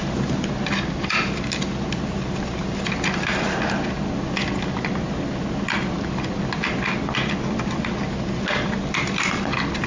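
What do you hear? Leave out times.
Hard plastic clicks and taps of Lego pieces as wheels are handled and pressed onto a Lego car. The clicks come irregularly.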